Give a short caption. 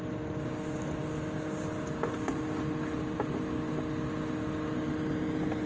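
Steady electrical hum of a homemade air-conditioner unit: several held tones over a low whir, with scattered clicks and taps as its parts are handled.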